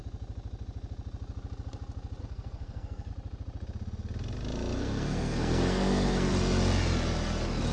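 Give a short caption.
ATV engine running at a steady idle.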